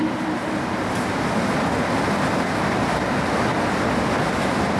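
KiHa 40 diesel railcar train running slowly into the platform: a steady noise of its diesel engine and wheels.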